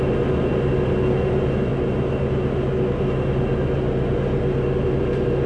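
City bus running, heard from inside the passenger cabin: a steady engine and drivetrain drone with several held tones over it, unchanging throughout.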